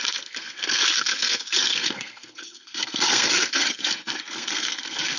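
Bag crinkling and rustling in irregular bursts as it is handled and a plush toy is pulled out of it.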